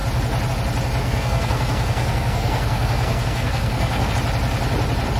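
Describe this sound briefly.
Riverboat engine running steadily on board.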